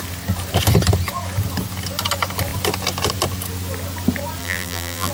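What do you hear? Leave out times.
Scattered faint clicks and taps of hands working a car stereo head unit and its dashboard trim.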